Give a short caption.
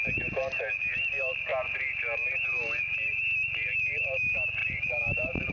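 Single-sideband shortwave voice received on a Yaesu FT-817 and heard through its speaker, indistinct, with a steady high-pitched whistle, a heterodyne carrier, running over it.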